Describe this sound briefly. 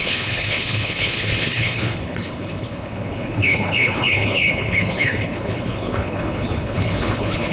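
Small birds chirping on and off.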